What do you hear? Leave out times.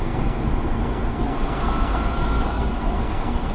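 Wind rushing over the rider's microphone on a moving Suzuki motorcycle, with its engine running steadily underneath.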